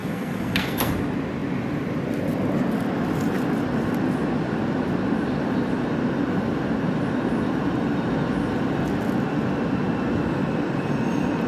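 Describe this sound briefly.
New York City subway train leaving a station: a two-note falling door chime.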